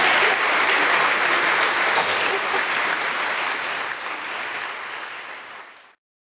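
Audience applauding with dense, steady clapping that tapers off over the last couple of seconds and then cuts off abruptly near the end.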